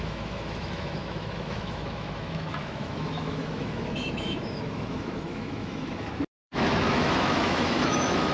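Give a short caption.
Dump truck's diesel engine running, heard from inside the cab as it rolls slowly. After a cut it comes in louder from beside the truck while the bed is raised to unload.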